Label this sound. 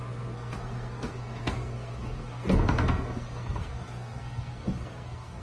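footsteps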